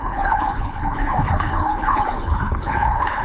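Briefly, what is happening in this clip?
Water churning and bubbling, heard muffled through a camera held underwater, as a German Shepherd paddles in a hydrotherapy pool. A steady wash with small clicks and pops through it.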